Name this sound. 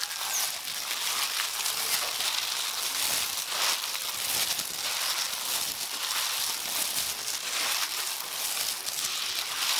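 plastic glove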